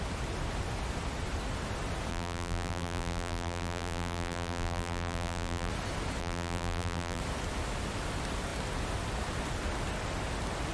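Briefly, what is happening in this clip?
Steady rain: an even, unbroken hiss with no separate drops or thunder standing out.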